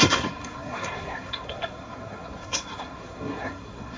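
A goat bleats once, a short call at the very start, the loudest sound here. A fainter, higher call follows about three seconds in.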